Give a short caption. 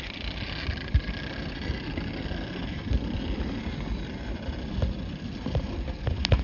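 OO gauge model steam locomotive and tender running along the track, a steady mechanical running noise with a few sharp clicks from the wheels over rail joints and points.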